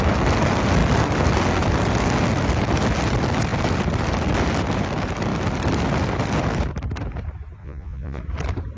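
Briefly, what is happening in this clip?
Wind rushing over a phone's microphone, mixed with road and engine noise, filmed from a moving vehicle.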